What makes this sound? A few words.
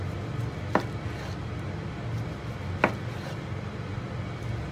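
kitchen knife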